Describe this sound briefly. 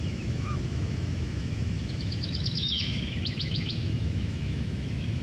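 Rural summer field ambience: a steady low rush of wind under songbirds chirping.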